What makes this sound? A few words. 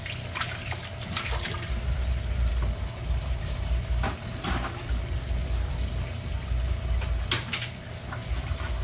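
water splashing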